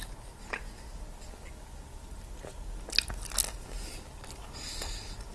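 A person chewing fried food close to a clip-on microphone, with scattered crunches and wet mouth clicks.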